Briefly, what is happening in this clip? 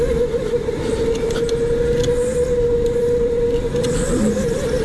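Electric go-kart's motor whining at a steady pitch over a rushing noise, on a warm-up lap at reduced power before full power is switched on.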